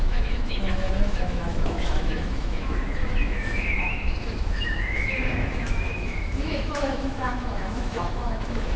people speaking, birds, steps, door slap, reverb.
Perugia, Italy, 23 May 2014